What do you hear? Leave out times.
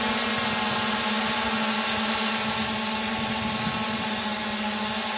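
Yuneec Typhoon H Plus hexacopter's six electric motors and propellers hovering overhead with a steady whine and small shifts in pitch, carrying a water-sampling bailer on a line.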